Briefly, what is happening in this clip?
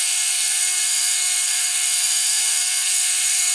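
Metal lathe running while a twist drill held in the tailstock bores into a spinning brass rod: a steady machine whine with several fixed tones, in stretches that start and stop abruptly.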